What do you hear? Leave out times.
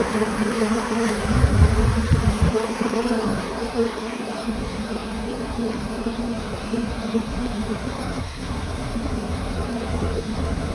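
Honey bees of a disturbed colony buzzing in a steady, even hum during a removal.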